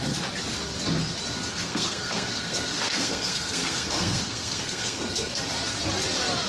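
Poultry processing line machinery running with a steady noisy din, irregular clicks and clanks, and a faint steady high whine.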